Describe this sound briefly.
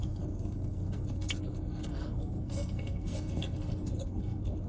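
Close-up chewing and small crackles of someone eating crispy-skinned smokehouse chicken and tearing the meat apart with their fingers, over a steady low hum.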